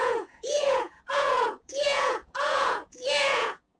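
A person's voice crying out six times in a row, loud and evenly spaced. Each cry lasts about half a second and has the same rise and fall in pitch.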